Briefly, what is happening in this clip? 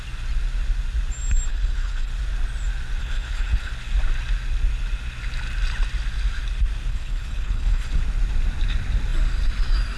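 Wind buffeting an action camera's microphone.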